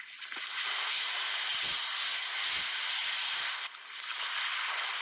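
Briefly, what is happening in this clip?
A loud, steady rushing noise with no clear pitch.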